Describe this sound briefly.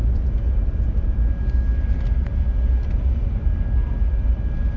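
Steady low rumble inside an ATR72-600 turboprop's cabin.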